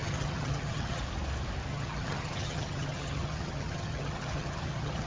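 Steady low rumble with wind buffeting the microphone and a faint hiss above it.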